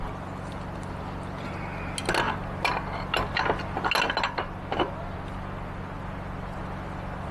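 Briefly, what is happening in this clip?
Scattered metal clicks and clinks from a wrench tightening a pitless adapter down inside steel well casing.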